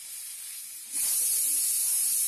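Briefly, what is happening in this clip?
Pressure cooker venting steam: a hiss builds.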